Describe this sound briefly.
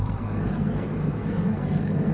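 A boat engine idling steadily with a low hum, under wind and water noise.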